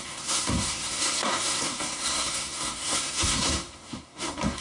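Rustling and crinkling of reusable shopping bags and clothing as they are rummaged through and a pair of pants is pulled out, with a sharp click about one and a half seconds in.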